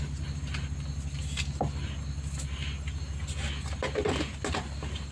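Plastic cups and cooking things knocking and clicking as they are handled, once about two seconds in and several times near the end, over a steady low hum.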